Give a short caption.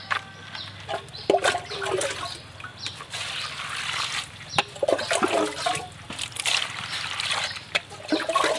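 Hands washing vegetables in water in a plastic basin: irregular sloshing, splashing and dribbling of water.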